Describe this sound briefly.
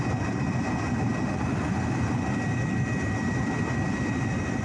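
Aircraft engine noise in flight: a loud, steady, deep drone with a thin, high, constant whine over it.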